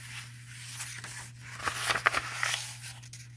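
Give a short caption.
A paperback book's page being turned.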